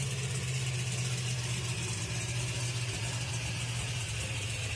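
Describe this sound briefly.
Monster truck engine idling: a steady low drone that holds at the same pitch and loudness, with no revving.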